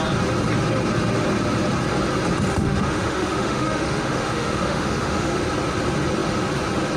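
Steady hum inside the front of a Yurikamome rubber-tyred automated guideway train standing at a station, with one sharp thump about two and a half seconds in.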